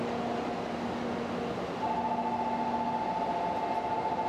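Container freight train hauled by an EF64 electric locomotive moving off slowly, its wagons rolling past close by. A steady higher tone joins about two seconds in and the sound gets a little louder.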